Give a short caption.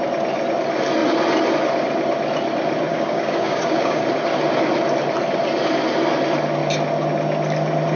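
A steady mechanical hum fills the background.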